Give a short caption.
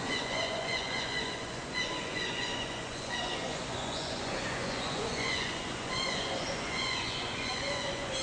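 Many birds chattering and chirping in an indoor rainforest aviary: dense, overlapping shrill calls over a steady background hiss.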